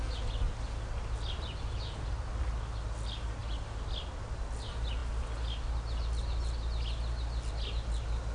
Srem, Andrew's house, backyard - backyard in the morning
Gmina Śrem, Poland, 12 August 2012